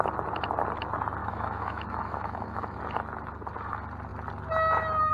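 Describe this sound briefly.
Vehicle noise.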